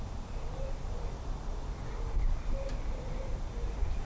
Dorridge, West Midlands, UK - Garden 15
3 minute recording of my back garden recorded on a Yamaha Pocketrak